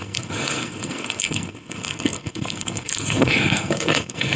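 A person chewing and crunching a hard candy close to the microphone: faint, irregular crunches and wet mouth clicks.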